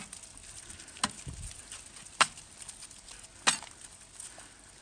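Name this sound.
ice chopping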